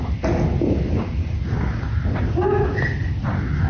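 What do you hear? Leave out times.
A woman's voice in several short spoken phrases.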